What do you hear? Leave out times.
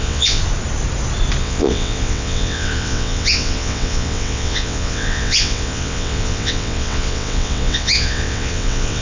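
Ochre-bellied flycatcher (abre-asa) calling.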